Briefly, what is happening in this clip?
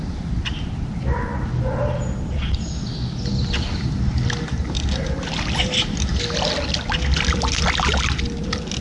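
Water lapping against a kayak hull with low wind rumble.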